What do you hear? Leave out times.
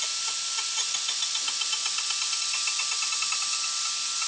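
Angle grinder driving a Manpa carving attachment, running steadily while it cuts a hollow in walnut.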